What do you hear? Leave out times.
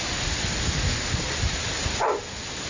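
Torrential microburst rain pouring onto the patio and pool, with strong wind gusting against the microphone.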